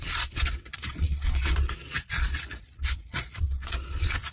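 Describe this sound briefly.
Velcro cable tie being cinched and pressed closed around a bundle of audio cables, with irregular scratchy rasps and the rubbing and clicking of the cables being handled.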